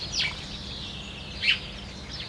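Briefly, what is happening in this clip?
Birdsong.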